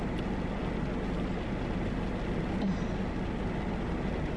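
Steady low rumble and hiss inside a car.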